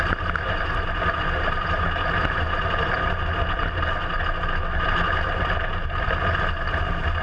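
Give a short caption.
IMCA Modified race car's V8 engine running at a fairly steady pitch, heard from inside the cockpit with a deep rumble underneath. There are no big revs or lifts, only slight wavering in pitch.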